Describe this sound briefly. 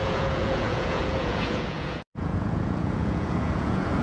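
Emirates Boeing 777 on final approach.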